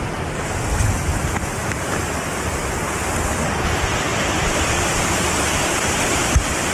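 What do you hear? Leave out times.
Steady rush of a stream's flowing water, mixed with wind buffeting the microphone.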